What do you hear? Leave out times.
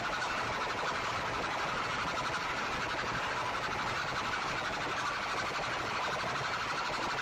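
A wall of horn loudspeakers on a DJ sound rig blasts a constant, harsh, blaring sound at full volume.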